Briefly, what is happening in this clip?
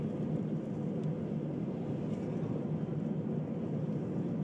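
Airbus A320 airliner's engines and rolling wheels heard from inside the cabin during the landing rollout: a loud, steady, deep roar.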